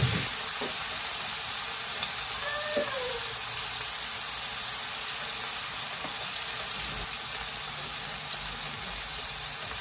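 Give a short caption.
Pesto-coated chicken breasts frying in a stainless steel skillet, a steady sizzle.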